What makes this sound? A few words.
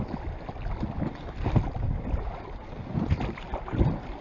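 boat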